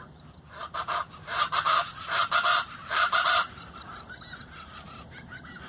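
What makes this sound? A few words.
bird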